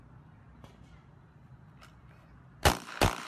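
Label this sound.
pistol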